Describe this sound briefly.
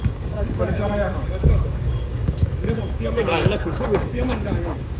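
Men's voices calling out on a football pitch, in two short stretches, over a steady low rumble.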